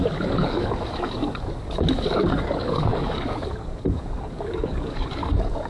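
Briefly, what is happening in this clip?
Canoe being paddled: paddle strokes through the water.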